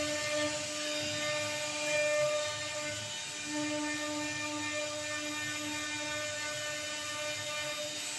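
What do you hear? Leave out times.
CNC router spindle running with a steady whine as its bit carves a teak door panel, over the noise of the cut.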